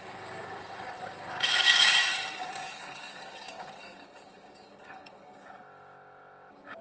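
Roasted coffee beans pouring out of a sample roaster's drum into its metal cooling tray: a loud rattling rush of beans about two seconds in, over the steady mechanical running of the roaster.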